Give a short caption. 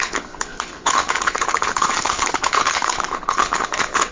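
Pepper mill grinding black peppercorns: a continuous run of quick, dry crackling clicks.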